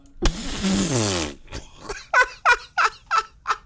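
A man laughing: a long breathy exhale with his voice sliding down in pitch, then a quick run of short, high-pitched laughs, about four a second.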